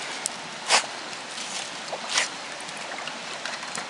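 Water splashing and sloshing in a galvanized metal bucket as an English pointer dunks its head in after trout, with two louder splashes about one second and two and a half seconds in.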